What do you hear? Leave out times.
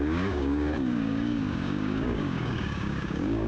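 1996 Honda CR125's two-stroke single-cylinder engine being ridden, revving up and falling off over and over.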